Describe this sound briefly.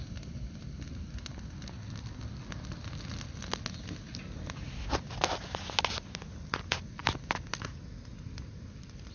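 Burning brush and dry sticks crackling and popping.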